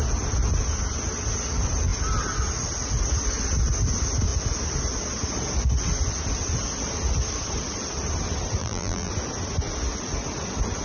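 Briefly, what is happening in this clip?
A steady, high-pitched chorus of insects that runs unbroken, over a low rumble with a few short, soft knocks.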